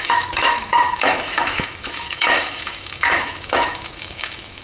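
Wooden spatula scraping and knocking against a pan in irregular strokes, stirring whole spices and chopped green chillies in hot ghee, with a light sizzle underneath.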